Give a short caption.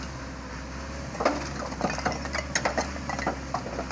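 Tractor engine running while its tipping trolley dumps a load of fired clay bricks, which slide off and clatter onto the ground in a long, dense rush.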